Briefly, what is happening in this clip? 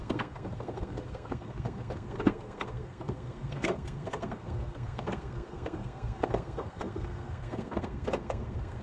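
Scattered clicks and light metal knocks from a nut driver taking the screws out of the sheet-metal top panel of a Goodman heat pump outdoor unit, and from the panel being handled, over a steady low hum.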